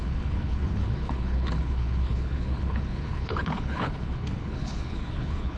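Plastic engine cover on a Chevy Cruze's Ecotec engine being pried and pulled off its mounts by hand: a string of sharp plastic clicks and knocks, the busiest cluster a little past halfway. A steady low rumble sits underneath.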